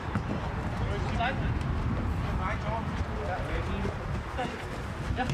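Scattered distant shouts and calls from football players on the pitch over a steady low rumble, with a couple of sharp thuds from the ball being kicked or headed, one just after the start and one near the end.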